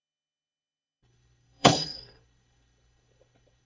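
One sharp hammer tap on a pointed punch held against the snowmobile's metal tunnel, about two seconds in, with a short high metallic ring after it. The tap punches a centre mark for a drill hole.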